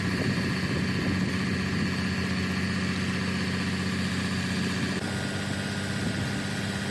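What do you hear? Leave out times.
Steady drone of an engine or motor running at a constant idle, its pitch unchanging.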